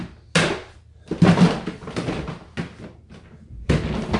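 Clear plastic storage totes and their lids being handled: a sharp hollow plastic knock about half a second in, then scraping and rubbing, and another knock near the end.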